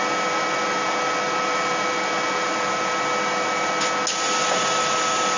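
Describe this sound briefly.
Okuma LB 200-6 CNC lathe powered up and standing by, giving a steady machine hum with several held tones.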